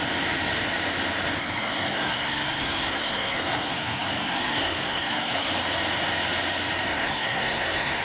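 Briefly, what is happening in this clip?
Twin turbofan engines of a Cessna 680 Citation Sovereign running at taxi power: a steady jet whine with a thin high tone over a rushing noise.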